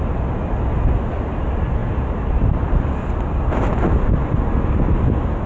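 Wind buffeting a body-worn camera's microphone: a steady low rumble, with a few brief rustles around the middle.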